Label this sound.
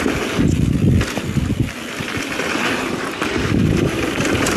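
wind noise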